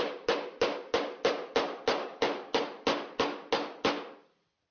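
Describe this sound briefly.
Metal parts of a waterjet rotary joint being tapped.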